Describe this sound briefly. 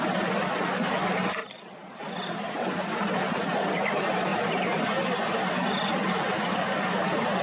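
Outdoor waterside ambience.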